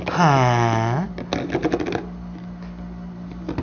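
An adult's drawn-out wordless vocal sound, falling then rising in pitch, followed by several light clicks and knocks of plastic stacking rings handled on a high-chair tray.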